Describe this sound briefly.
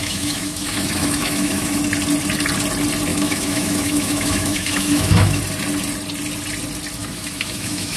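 Kitchen tap running into a stainless-steel sink as potatoes and sweet potatoes are scrubbed clean under the stream, the water splashing over them and the hands. A few sharp knocks.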